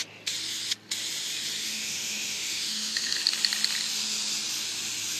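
Aerosol spray-paint can hissing as paint is sprayed, in long steady bursts with two brief pauses about half a second in and a short run of ticks about halfway through; the hiss cuts off just before the end.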